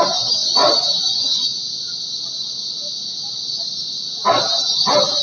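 Cicadas (kuliglig) droning in a steady, high-pitched chorus. A dog barks twice near the start and twice more near the end.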